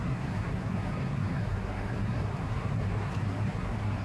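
A boat's motor running steadily: a low, even hum.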